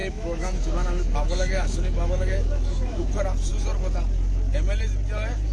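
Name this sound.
man speaking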